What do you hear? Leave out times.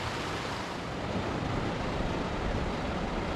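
Steady rushing water, an even roar of flowing water with no breaks.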